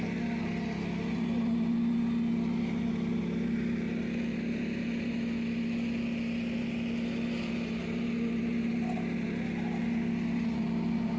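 Small petrol engine of a concrete poker vibrator running steadily at a constant pitch, driving the vibrating poker in wet concrete.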